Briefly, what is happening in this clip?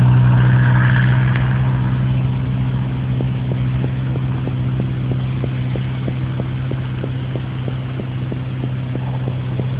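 Valpadana 3014 compact tractor's diesel engine running steadily while its front-mounted snow blower clears snow.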